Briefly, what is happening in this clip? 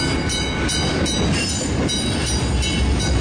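Freight train rolling steadily through a level crossing, its wagons rumbling and clattering over the track, while the crossing's warning bell rings on in rapid, even strokes.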